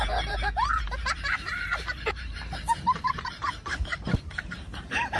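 Snickering, chuckling laughter, with a few sharp knocks, the loudest about four seconds in.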